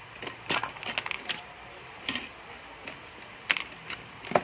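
Irregular sharp clicks and cracks of hard plastic, a handful of them, as an LCD TV's plastic casing is handled and worked at with hand tools.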